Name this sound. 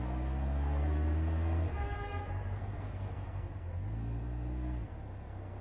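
motorcycle engine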